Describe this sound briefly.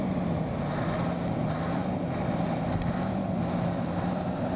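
Scania R620 truck's V8 diesel engine running at low revs close by, a steady hum whose pitch wavers slightly.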